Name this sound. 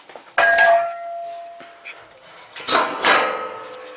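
bucket latch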